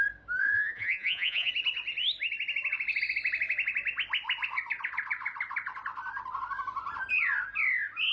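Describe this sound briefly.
White-rumped shama (murai batu) singing: a run of varied, rapid whistled phrases.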